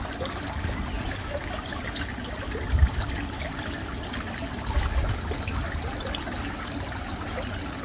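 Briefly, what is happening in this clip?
Water trickling steadily.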